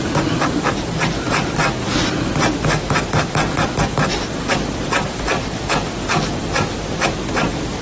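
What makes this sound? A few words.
pen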